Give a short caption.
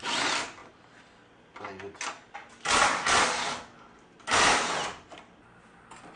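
Cordless drill spinning out the bolts that hold a golf cart's roof struts, in a dozen or so short runs of the motor with pauses between them.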